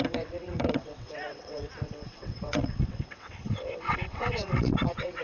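Intermittent talking, with a few sharp clicks about half a second, one second and two and a half seconds in.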